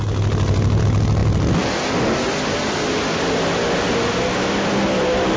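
An engine running with a low rumble, then about one and a half seconds in revving up and holding at high revs.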